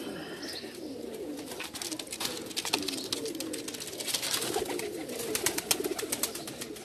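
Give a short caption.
Domestic pigeons cooing, many birds overlapping in a continuous low warble.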